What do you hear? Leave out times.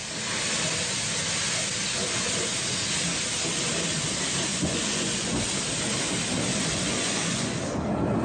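Small 0-4-0 saddle-tank steam locomotive.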